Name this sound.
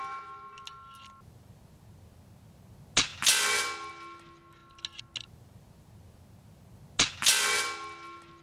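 air rifle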